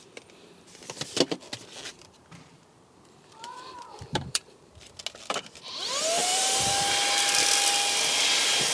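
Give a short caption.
Greenote GSC50 cordless stick vacuum's 200 W motor running handheld with its brush attachment, a steady whine with brush sweeping over hard surfaces.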